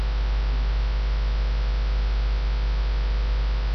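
Steady electrical mains hum with a low hiss, the background noise of the recording microphone.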